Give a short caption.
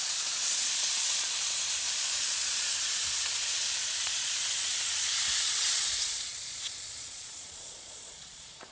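Hot cast copper sitting on a block of ice, sizzling and hissing as the melting ice turns to steam.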